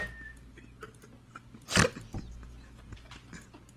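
A man laughing almost silently, with a high wheeze trailing off at the start and one sharp outburst of breath about halfway through.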